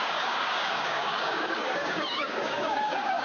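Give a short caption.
A large studio audience laughing steadily, a dense mass of many voices.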